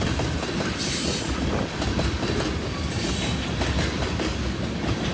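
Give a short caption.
Loaded freight train of tank cars rolling past, steel wheels clacking over the rail joints.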